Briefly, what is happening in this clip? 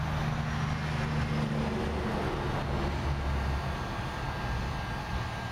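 A 1500-watt heat gun running on high: a steady fan-motor hum with the rush of blown air.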